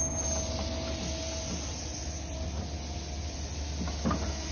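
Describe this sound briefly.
A Kobelco hydraulic excavator's diesel engine runs steadily, with clanks and knocks from the bucket and tracks.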